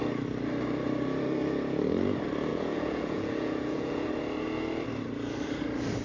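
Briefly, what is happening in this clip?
Motorcycle engine running steadily under way, its pitch shifting a few times.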